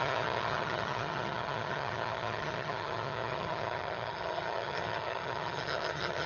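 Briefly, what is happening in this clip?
Steady machinery noise from a Double L 973 potato harvester digging while a ten-wheel truck drives alongside it, diesel engines running with a low rumble.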